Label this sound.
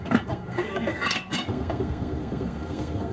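hammer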